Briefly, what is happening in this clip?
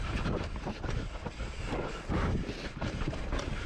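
Mountain bike ridden over a rough dirt trail: a continuous low rumble of tyres over dirt and stones, with frequent rattles and knocks from the bike.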